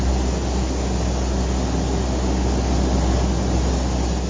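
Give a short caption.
Compressed-air paint spray gun hissing steadily over the constant drone of the spray booth's extraction fans.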